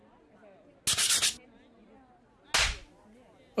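Two short swishes in otherwise near silence: a quick flurry of swishes about a second in, then a single swish a second and a half later.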